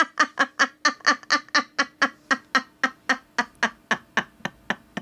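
A woman's long laughing fit: a steady run of staccato 'ha' pulses, about four a second. It slowly fades and spreads out, then stops near the end.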